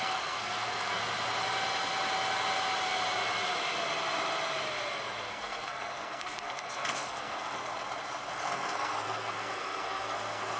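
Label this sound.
truck engine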